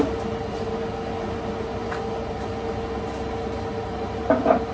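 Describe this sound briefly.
Kitchen range hood exhaust fan running steadily, a constant hum with one fixed tone over a low rumble.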